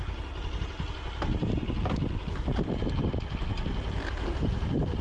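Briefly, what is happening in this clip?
Motorcycle running along a rough sand-and-gravel dirt track.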